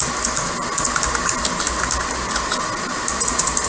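Computer keyboard being typed on in short, irregular runs of key clicks, over a steady background hum.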